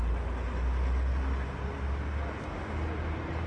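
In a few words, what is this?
traffic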